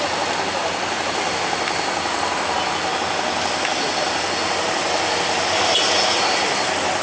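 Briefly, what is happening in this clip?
Road traffic on a steep mountain hairpin: cars and trucks passing close and climbing, engines running and tyres on the wet road.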